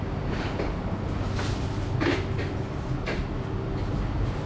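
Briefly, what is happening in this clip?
Steady low hum inside a stationary airport Skytrain people-mover car waiting at its platform.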